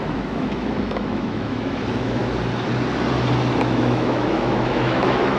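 A passing motor vehicle: a low engine hum sets in about one and a half seconds in and grows slowly louder over steady outdoor noise.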